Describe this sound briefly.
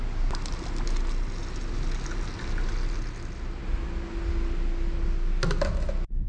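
Steady low rumble of an overnight car ferry's engines carried through the ship.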